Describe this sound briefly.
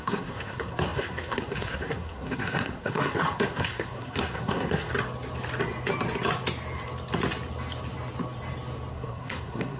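Hands mixing pieces of raw meat in a stainless steel bowl: irregular wet handling noises and small knocks against the metal bowl, over a steady low hum.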